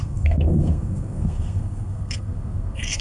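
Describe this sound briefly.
Fabric and fringe being handled and arranged on an ironing board: soft rustles, with scattered light clicks and taps, over a steady low hum.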